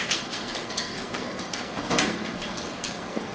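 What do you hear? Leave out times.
Miniature dachshund puppy scuffling on a tile floor against a mirror: a few short clicks and taps.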